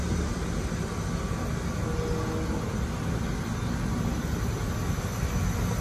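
Steady rumble and hiss of a steam-powered maple syrup evaporator running: sap boiling hard in the steam pan, with the exhaust fan pulling the steam off it.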